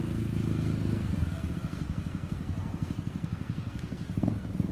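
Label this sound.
engine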